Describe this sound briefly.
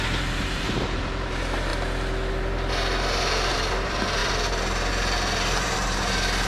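Diesel engine of a Sumitomo long-reach excavator running steadily under load, with a hiss from its hydraulics as the boom swings and the bucket works.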